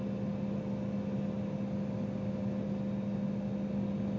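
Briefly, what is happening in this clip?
Claas combine harvester running steadily at work.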